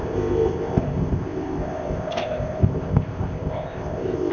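Outdoor civil-defense warning sirens wailing, the pitch sliding slowly down and rising again near the end, over wind rushing on the microphone.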